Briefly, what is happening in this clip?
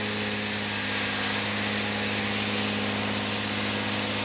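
Heavy 8x8 off-road trial truck's diesel engine working under load on a climb, held at steady high revs for long stretches.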